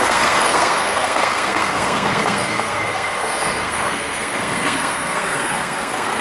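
OO gauge model trains running on track laid on the floor: a steady whirring and rattling of motors and wheels on the rails, a little louder at the start.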